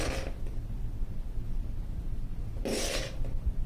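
A metal spoon scraping flour from a mixing bowl twice, each scrape about half a second long, the second near the end.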